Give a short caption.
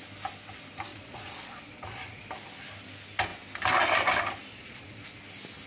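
Spatula stirring and scraping flour-coated green peppers in a nonstick frying pan, with a faint sizzle as the flour toasts in the oil. Scattered clacks of the spatula against the pan.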